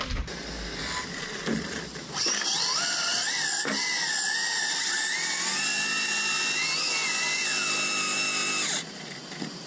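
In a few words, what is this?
electric motor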